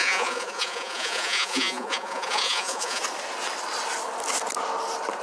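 Scattered light clicks and short scrapes of a hand tool working against metal under a truck's transmission. A short groan falls steeply in pitch near the start.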